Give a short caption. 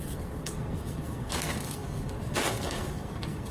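Vegetable peeler scraping skin off a raw potato in hurried strokes: several short, separate scrapes.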